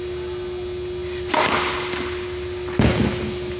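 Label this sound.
tennis serve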